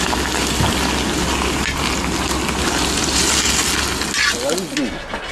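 Fish frying in hot oil: a steady sizzle with a sharp pop about one and a half seconds in. The sizzle stops about four and a half seconds in.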